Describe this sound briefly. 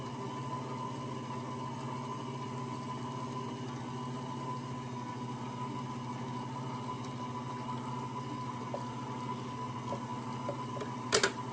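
Electric stand mixer running at a steady speed, its motor humming evenly as it beats butter and sugar.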